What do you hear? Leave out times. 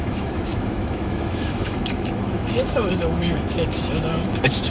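Steady low rumble inside a car's cabin from the idling engine.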